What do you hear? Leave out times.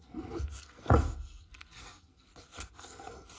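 Paper pages of a hardcover book being handled and turned: rustling and sliding in several short spells.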